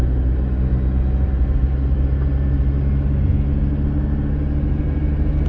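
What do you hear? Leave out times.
A car's engine and road noise heard from inside the moving car: a steady low rumble and hum.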